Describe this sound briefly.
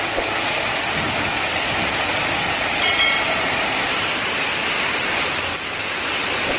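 Heavy rain pouring down onto tarpaulin awnings and a flooded street, a loud, steady, dense hiss.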